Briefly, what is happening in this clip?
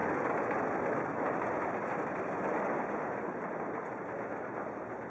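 Street noise of a vehicle passing.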